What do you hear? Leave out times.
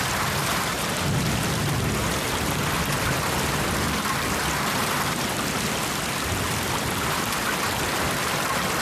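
Steady rain with low rolls of thunder swelling several times.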